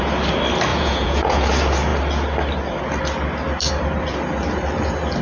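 Eating sounds close to the microphone: a few short wet smacks and clicks from a mouth biting into and chewing a steamed chicken siomay dumpling, over a low steady hum.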